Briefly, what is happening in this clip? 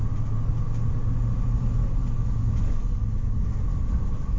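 2004 GMC Savana 3500 dually box van driving, heard from inside the cab: a steady low engine and road rumble with a steady mid-pitched hum and scattered light clicks and rattles.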